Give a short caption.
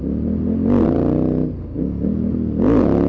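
Yamaha Tracer's inline three-cylinder engine heard up close while riding, its pitch rising and falling as the throttle is opened and closed again and again, with several short, louder surges.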